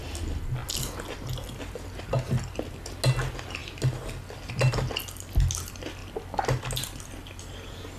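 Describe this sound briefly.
Chewing of spaghetti in tomato sauce, close to the microphone, with scattered light clicks and taps of a wooden fork against a plate.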